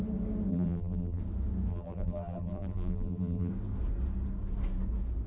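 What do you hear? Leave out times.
Diesel engine of a John Deere log loader running steadily, heard from inside its cab.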